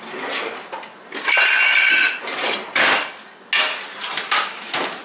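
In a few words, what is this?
kitchen utensils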